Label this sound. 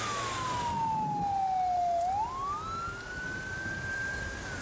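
siren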